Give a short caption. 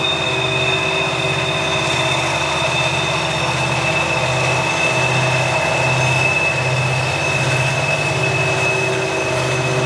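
A loaded freight train rolls through a tight curve.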